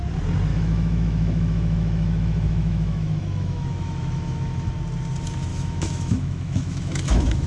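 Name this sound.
tipping trailer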